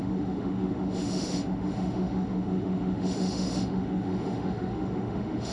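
Soft breathing close to the microphone, a short hiss of breath about every two seconds, over a low steady hum.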